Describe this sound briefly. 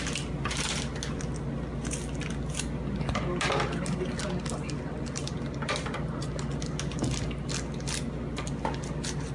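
Child's scissors snipping and a plastic-foil blind-bag wrapper crinkling as it is cut and pulled open by hand: scattered small clicks and rustles, with a few louder sharp snaps, over a steady low hum.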